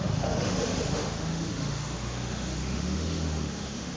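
A motor vehicle's engine running, a low hum whose pitch shifts a little, easing slightly toward the end.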